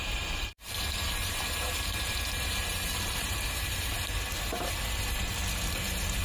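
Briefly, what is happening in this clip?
Coated surmai (kingfish) slices sizzling in hot oil on a flat iron tawa over a wood fire, a steady frying hiss.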